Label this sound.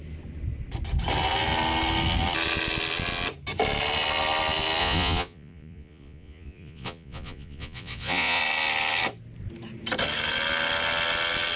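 power drill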